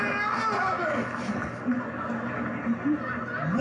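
A theatre audience laughing, with a man's voice over it, heard through a television's speaker.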